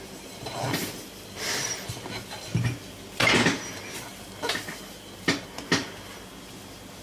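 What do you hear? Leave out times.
Hand kneading soft, slightly sticky yeast dough in a glass bowl: irregular soft slaps and squelches of dough, with knocks against the glass.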